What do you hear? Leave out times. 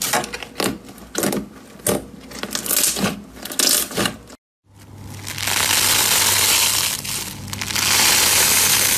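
Soft pink slime pressed, squished and folded by hand in a plastic tray, giving irregular sharp pops and crackles as air pockets burst.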